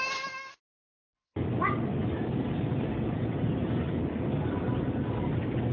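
A small child's high, wavering whine or cry that stops abruptly under a second in. After a short gap of dead silence comes a steady low hum and hiss of store background noise, with one brief high chirp soon after.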